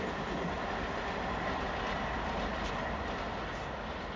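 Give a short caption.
Passenger coaches of an express train rushing past at about 110 km/h, wheels running over the track in a loud, dense rush.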